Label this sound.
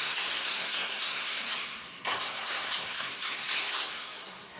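rivet gun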